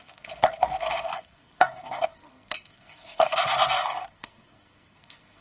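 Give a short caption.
A cleaver slicing through a glazed chicken thigh on a wooden cutting board.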